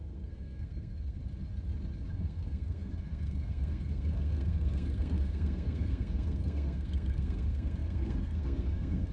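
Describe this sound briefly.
Coal-fired cog railway steam locomotive working as the train starts moving slowly, heard right beside the engine.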